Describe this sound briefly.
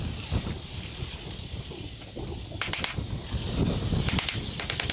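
Milwaukee cordless drill driver running screws into steel siding trim, in short bursts of rapid, even clicking.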